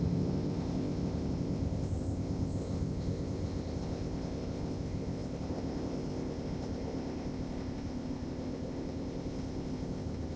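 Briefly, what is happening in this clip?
Car engine and road noise heard from inside the cabin while driving at low speed, a steady low rumble with faint engine tones that rise and fall as the car speeds up and slows.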